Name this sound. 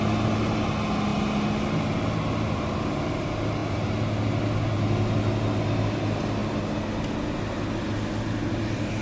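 truck engine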